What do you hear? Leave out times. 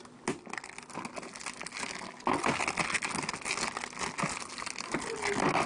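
Plastic shrink wrap being picked at and torn off a DVD case.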